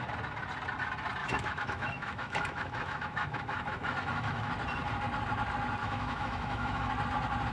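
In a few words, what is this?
boat engine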